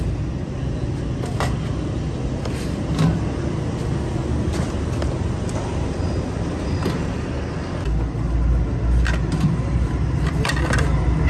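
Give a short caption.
Steady low rumble of street traffic, with scattered knocks and clinks of steel pots and plates being handled.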